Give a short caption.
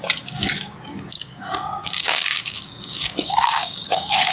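Biting and chewing toasted brown bread spread with strawberry jam: crisp crunches and crackles, with quieter chewing in between.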